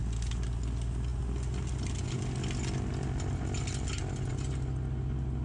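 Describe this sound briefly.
A vehicle engine running steadily.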